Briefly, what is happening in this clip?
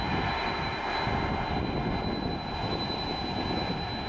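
Boeing 767-300 freighter's twin General Electric CF6 turbofans running at low taxi power as the jet turns onto the runway: a steady high whine over a continuous rumble.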